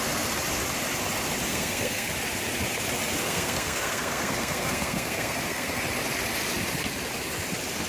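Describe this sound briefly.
Paddlewheel aerators churning the water of a shrimp pond: a steady splashing rush, with a few sharp knocks here and there.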